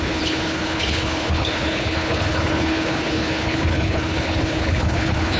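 Steady mechanical hum and low rumble of gym ventilation fans, with a few brief, faint sneaker squeaks on the hardwood court, most of them near the end.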